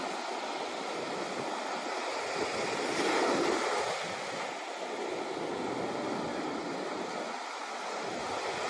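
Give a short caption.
Small sea waves breaking and washing up a sandy beach.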